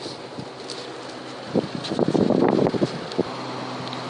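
Steady wind on the microphone, with a second or so of irregular knocks and rustling from handling about two seconds in.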